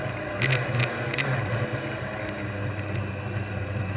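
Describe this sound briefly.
Sport motorcycle engine running steadily at low revs while the bike rolls slowly, with scattered clicks and wind noise on the microphone.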